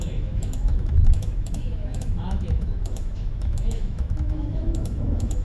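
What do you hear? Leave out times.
Computer keyboard typing in short, irregular runs of quick key clicks.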